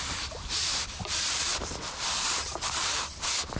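A hooked skimmer bream splashing at the surface and in the landing net as it is netted and lifted out, with water running off the mesh. The sound comes in several short, splashy rushes of noise.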